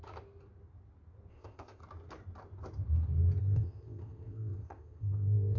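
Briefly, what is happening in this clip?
Light clicks and taps of plastic model-building parts being handled and fitted together.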